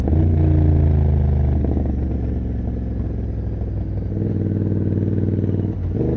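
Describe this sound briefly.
Royal Enfield Continental GT 650's parallel-twin engine through open Emgo cafe mufflers with no dB killers, heard while riding.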